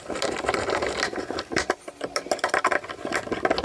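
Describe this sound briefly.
Hand screwdriver driving small screws into the plastic button housings of a Nissan 350Z steering wheel: a run of irregular small clicks, ticks and scrapes, some sharper than others.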